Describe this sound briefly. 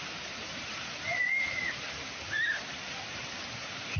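Water pouring steadily from a circular curtain fountain into its pool. A few short high-pitched calls sound over it.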